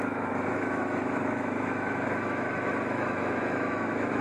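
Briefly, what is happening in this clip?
CFMoto 500 quad's single-cylinder four-stroke engine running as the quad is ridden.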